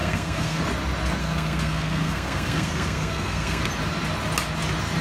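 Children's fairground carousel running: a steady mechanical hum under a wash of noise, with one sharp click about four and a half seconds in.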